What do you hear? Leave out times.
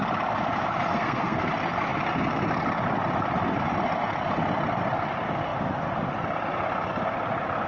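Class 37 diesel-hauled test train moving away: the English Electric V12 diesel engine and the wheels on the rails fade steadily as it recedes.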